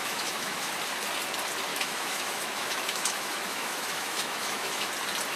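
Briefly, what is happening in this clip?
Steady autumn rain falling, an even hiss with scattered sharp ticks of single drops striking nearby surfaces.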